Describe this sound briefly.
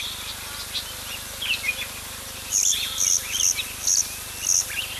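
Wild birds calling, with scattered short chirps and trills over a steady low hum.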